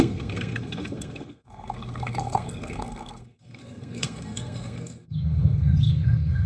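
Drip coffee maker brewing: water gurgling and dripping into the glass carafe, heard in short cut-together snippets with small clicks. Near the end the sound cuts to a steady low rumble.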